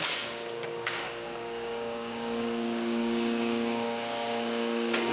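Hydraulic elevator's pump motor running with a steady hum of several tones that starts about half a second in and grows a little louder partway through. A few knocks and clicks from the door being opened come first, and a sharp click comes near the end.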